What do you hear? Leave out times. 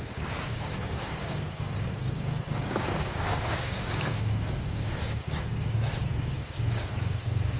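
Steady, high-pitched chorus of night insects trilling continuously.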